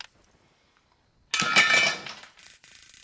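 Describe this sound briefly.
Hand metalwork on a thin sheet-steel patch panel: aviation snips cutting the steel.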